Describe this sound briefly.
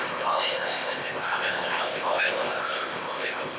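Indistinct voices of players and spectators echoing around a large sports hall.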